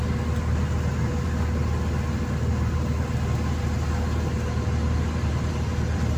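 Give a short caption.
Road noise inside a moving car on a wet road.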